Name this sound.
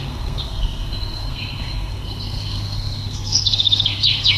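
bird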